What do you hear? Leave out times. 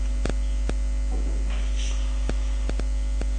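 Steady mains hum on the recording, with a scatter of sharp computer-mouse clicks as shapes are pasted and dragged.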